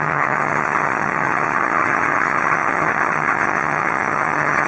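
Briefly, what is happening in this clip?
Several fire engines' diesel engines idling and pulling away, a steady, even noise of heavy vehicles running, with no sirens.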